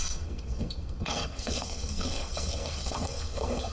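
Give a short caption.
Steel spoon stirring ground masala paste in hot oil in a pan, scraping the pan with a run of short strokes over a faint sizzle, as the masala starts its slow frying on low heat.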